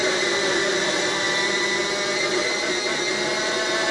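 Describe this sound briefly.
Superkart's two-stroke engine at racing revs, heard from on board.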